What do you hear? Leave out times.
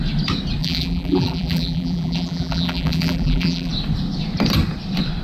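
A hand rubbing and pressing a vinyl decal onto a plastic kayak hull.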